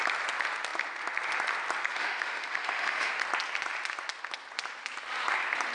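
Audience applauding, many people clapping, the clapping thinning out near the end.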